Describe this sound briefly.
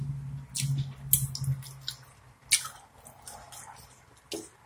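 Close-up eating sounds: a mouthful of grilled steak being chewed.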